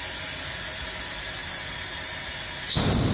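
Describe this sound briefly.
Live steam hissing steadily from the fire-tube boiler.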